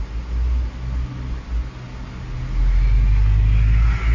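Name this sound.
rumble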